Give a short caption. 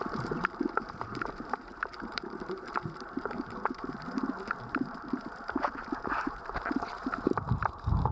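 Underwater ambience picked up by a submerged camera: water gurgling and sloshing.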